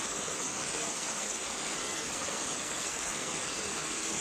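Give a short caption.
Heavy rain falling steadily on a flooded street, a loud, even hiss of rain on running water.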